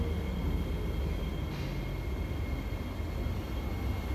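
Cabin noise inside an SMRT C151A metro carriage: a steady low rumble with two faint, steady high whines.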